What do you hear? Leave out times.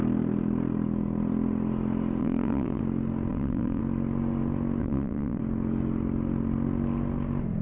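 Scooter engine running through an aftermarket exhaust while riding.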